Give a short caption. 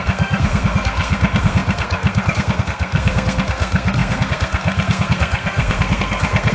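Predator 301 cc single-cylinder four-stroke engine with an open straight exhaust pipe running with a rapid, even firing beat.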